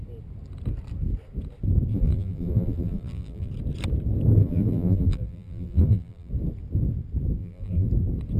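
A hunter's footsteps through tall dry grass, a rhythmic low rumbling and brushing that rises and falls about once a second, with two sharp clicks near the middle.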